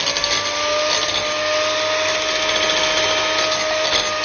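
Electric mixer running at a steady high speed, beating egg yolks with powdered sugar, its motor whine holding one even pitch.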